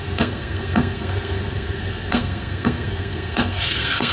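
Computer mouse clicking: six sharp single clicks, roughly in pairs about half a second apart, as points are picked in an on-screen colour field. A brief soft hiss near the end.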